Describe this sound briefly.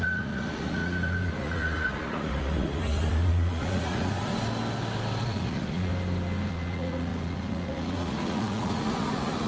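Volvo L70F wheel loader's diesel engine running under load, its pitch rising and falling as it works.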